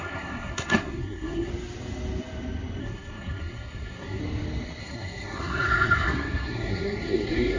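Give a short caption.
London Underground S7 Stock District Line train departing.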